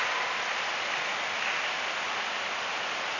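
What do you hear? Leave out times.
Kendo sparring.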